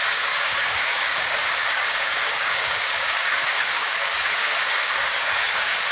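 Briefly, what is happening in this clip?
Water running into a koi pond: a steady splashing trickle that goes on unbroken.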